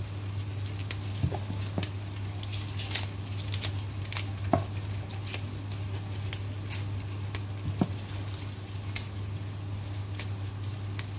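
Crisp, irregular snaps and rustles of kailan (Chinese kale) leaves and stems being torn off the stalks by hand, over a steady low hum.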